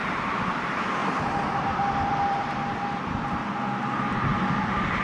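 Steady outdoor traffic noise from passing road vehicles, with a faint high steady tone joining about a second in.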